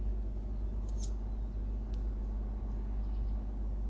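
Steady low rumble with a faint, even hum over it; a brief faint click about a second in.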